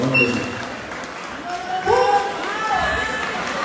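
Voices talking over a background of crowd noise.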